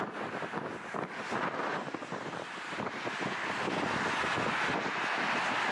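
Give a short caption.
Jet airliner on final approach.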